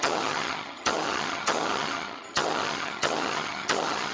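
Handgun fired one shot at a time, six shots evenly paced a little under a second apart. Each shot rings on in a long echo in the enclosed indoor range.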